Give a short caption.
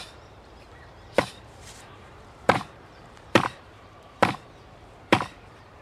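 Fist strikes on a portable wooden makiwara striking board strapped to a tree.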